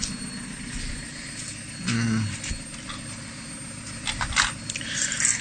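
Light clicks and rustles of wiring and loose parts being handled, over a steady low background hum. A short wordless hum of the voice comes about two seconds in.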